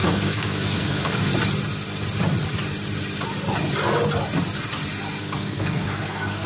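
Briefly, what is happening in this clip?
Closed-end plastic zipper slider mounting machine running: its feed and mounting mechanism clicks and clatters rapidly over a steady hum.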